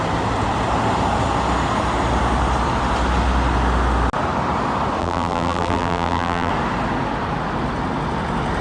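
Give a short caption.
Road traffic: cars and other motor vehicles driving past, a steady run of engine and tyre noise.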